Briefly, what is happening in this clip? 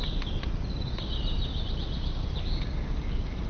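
High chirps and trills of small songbirds, with scattered sharp ticks from a blackbird pecking seed in a feeder tray, over a steady low background noise.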